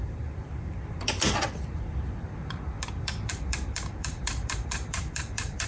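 A brief scrape, then a run of about fifteen small, even mechanical clicks, roughly four or five a second, from a small part being worked by hand on a motorcycle carburetor.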